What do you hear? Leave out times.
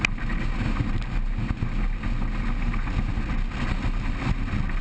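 A 6 m RIB's 200 hp outboard engine, turning a Solas HR4 23-pitch propeller, running hard at planing speed as the boat picks up from about 19 to 35 knots, with a steady rush of wind and water.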